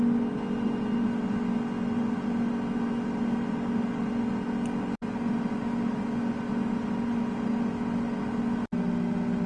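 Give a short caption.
Case IH tractor engine running steadily under load. Its hum shifts abruptly in pitch a few times.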